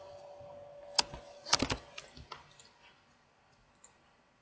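A few sharp clicks of a computer keyboard and mouse, the loudest pair a little under two seconds in, over a faint steady hum that stops about two seconds in.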